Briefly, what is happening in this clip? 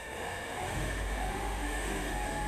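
Two-stroke chainsaw running and cutting into a fallen tree trunk. Its engine note rises and falls several times as the throttle is opened and eased.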